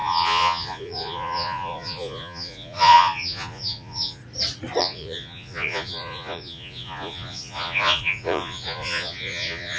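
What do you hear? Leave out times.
Chickens clucking.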